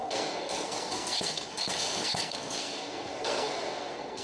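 Three sharp cracks of airsoft gunfire in quick succession, about half a second apart, over the hollow background noise of a large room.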